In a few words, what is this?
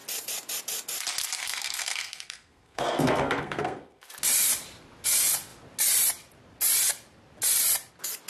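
spray can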